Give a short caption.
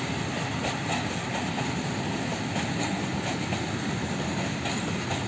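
Long freight train of open-top gondola wagons rolling past, its steel wheels clattering steadily over the rail joints in a dense, continuous rumble.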